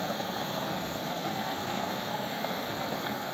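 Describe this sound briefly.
Water pouring from a stone spillway into a pool below, a steady rushing noise.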